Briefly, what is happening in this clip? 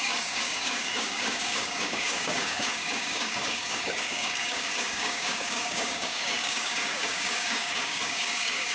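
Steam locomotive 60163 Tornado, a three-cylinder A1 Pacific, working a train with a steady rapid chuff of exhaust and hissing steam, heard from an open carriage window along with the carriages running on the rails.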